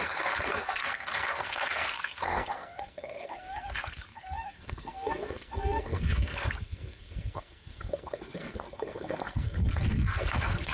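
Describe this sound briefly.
Golden retriever pawing and digging in a shallow muddy puddle, its paws churning the water in a steady run of splashes and sloshes.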